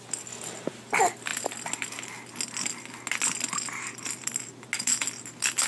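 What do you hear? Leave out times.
Infant babbling in a few short bursts.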